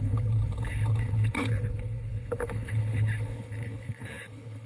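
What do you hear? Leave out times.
City street traffic at an intersection.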